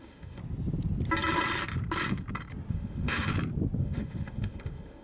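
Street traffic with a few short vehicle-horn honks, the longest about a second in, over a steady low rumble.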